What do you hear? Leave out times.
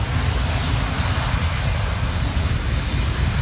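Boeing 737 jet engines spooling up to takeoff thrust.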